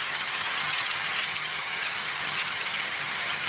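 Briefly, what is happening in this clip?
HO-scale model freight cars rolling past on the track: a steady, rattling hiss of small metal wheels on the rails, dotted with many fine clicks from wheels crossing rail joints and couplers knocking.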